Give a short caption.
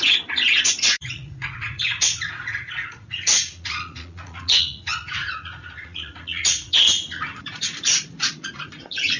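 Budgerigars chattering in their breeding-season warble, a dense run of rapid chirps, clicks and squawks.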